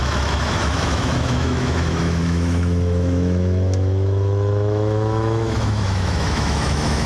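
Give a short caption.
Highway traffic: a steady line of cars and pickups passing close by one after another, with tyre noise on the wet road over a steady low engine hum.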